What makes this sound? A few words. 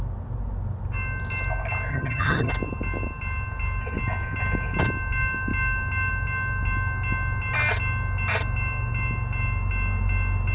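crossing bell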